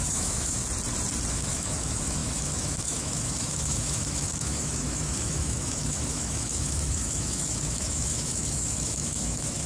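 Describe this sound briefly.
Atlantic croaker in a wire grill basket sizzling over hot charcoal: a steady hiss with fine crackling as marinade and juices drip onto the coals.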